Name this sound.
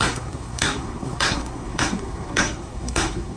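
hammer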